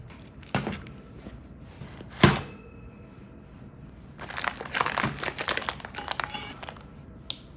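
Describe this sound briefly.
A metal springform cake pan knocking as it is handled out of the oven.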